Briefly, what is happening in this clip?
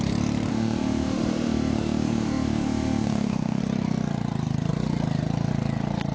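Engine of the vehicle carrying the camera, running steadily as it drives.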